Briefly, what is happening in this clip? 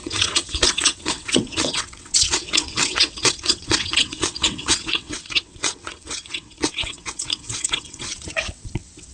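Close-miked ASMR chewing and crunching of mala hot pot and dry-pot ingredients.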